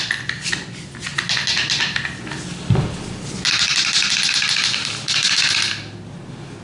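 Gear stowed inside the hollow handle of a Gerber Bushcraft Hatchet rattling as the hatchet is shaken, in two quick runs of rapid clicking about halfway through. Before that, scattered clicks and knocks from the handle and its cap being handled.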